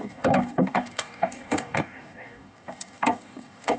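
Hamster biting and gnawing at a wafer ice cream cone: a string of sharp, irregular crunches and cracks, the loudest about half a second in.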